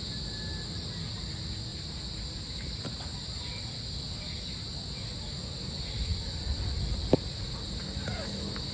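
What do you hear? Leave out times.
Steady high-pitched evening chorus of crickets and other insects, over a low background rumble.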